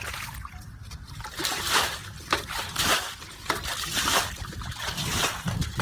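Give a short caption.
Hands and legs sloshing and splashing through shallow muddy water while groping for fish.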